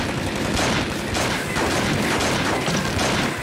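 A string of handgun shots in a shootout, about five, spaced roughly half a second to a second apart, each trailing off briefly.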